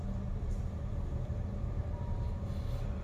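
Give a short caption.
Steady low drone of a Thames river boat's engines, heard aboard while under way, with an even hum running through it.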